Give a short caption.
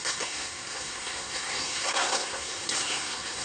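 Metal ladle scooping soup from a boiling pot, clinking sharply against the pot and bowl several times.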